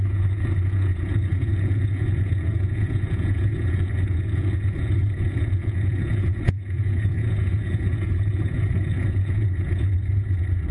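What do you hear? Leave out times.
Steady rush of wind and rolling tyre noise on a camera mounted on a moving bicycle, a loud constant rumble.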